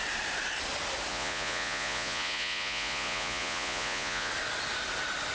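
Artificial waterfall pouring down a stone wall into its pool: a loud, even, unbroken rush of falling water.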